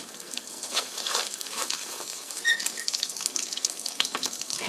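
Ground pork steak sizzling and crackling in hot oil in a frying pan, with a spatula scraping against the pan as the patty is lifted and turned. A brief clink about halfway through.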